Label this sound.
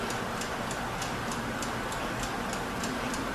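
stopclock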